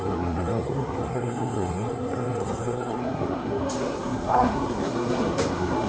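Route bus heard from inside the passenger cabin: the engine runs with a steady low rumble. A faint high whine fades out partway through, and a hiss rises from about two-thirds of the way in.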